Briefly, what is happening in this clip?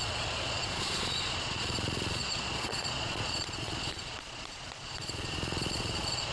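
Steady chirping insect chorus in high continuous and pulsing tones.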